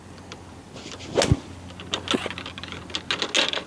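A golf pitching wedge striking the ball: one sharp, crisp click about one and a half seconds in. A few fainter clicks and rustles follow.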